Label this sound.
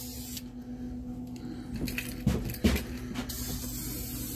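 spray paint can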